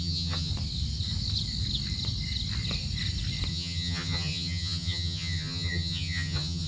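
Insects chirping in a steady, high, continuous chorus over an unsteady low rumble, with a few louder low bumps near the end.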